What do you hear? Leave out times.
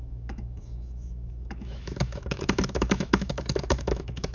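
Computer keyboard typing.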